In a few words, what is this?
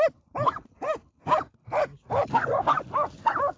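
dog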